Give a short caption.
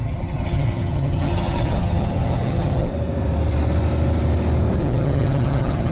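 Mid-1980s Fiat DT tractor's diesel engine working under load while plowing snow, with a loud exhaust note. The revs climb and fall several times.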